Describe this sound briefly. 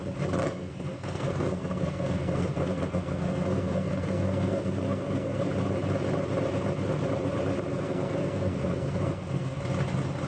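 A cammed LT1 383 stroker V8 idling through its exhaust as it warms up after a cold start at about 28 °F. The idle is steady.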